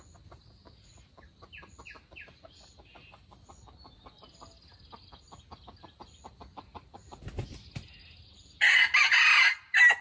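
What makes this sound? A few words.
rooster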